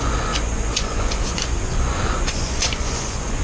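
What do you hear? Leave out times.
Tent pole sections clicking and knocking as shock-corded poles are fitted together, a scatter of sharp ticks several times over.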